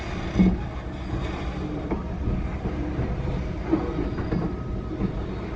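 Freight train of hopper cars rolling past a grade crossing: a steady rumble of steel wheels on rail, with a few short clanks from the cars.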